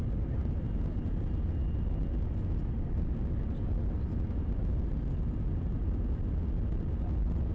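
Airbus A320 jet engines running at power, with the rumble of the airliner rolling down the runway, heard inside the cabin during the takeoff roll: a loud, steady, deep roar.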